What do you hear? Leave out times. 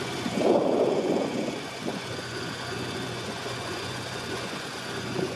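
Cruiser motorcycle engine heard from the handlebars while riding.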